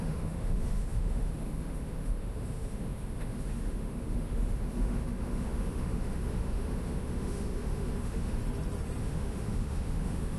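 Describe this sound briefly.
Bus diesel engine drone and road noise heard from inside the cab of a moving bus, steady throughout with the engine pitch shifting a little.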